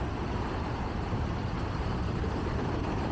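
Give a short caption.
Sea surf breaking and washing up a sandy beach.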